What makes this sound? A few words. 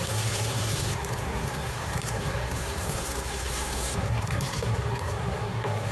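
frying oil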